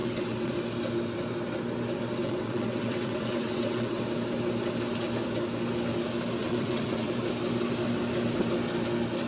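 New Holland TC5.80 combine harvester running steadily while cutting wheat: an even engine and threshing drone with two steady hum tones.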